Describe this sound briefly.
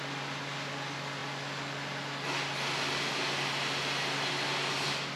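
Steady electric hum of shop ventilation running throughout.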